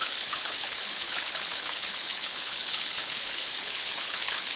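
Hailstorm: hail falling steadily, a dense hiss of hailstones hitting the ground, with many small sharp ticks of single stones striking.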